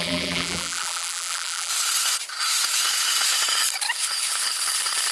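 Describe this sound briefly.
Oxy-fuel cutting torch hissing steadily as it burns a square opening through a steel hitch tube.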